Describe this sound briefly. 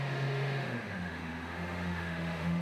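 Commercial stick blender motor running steadily while mixing liquid soap paste in a steel pot.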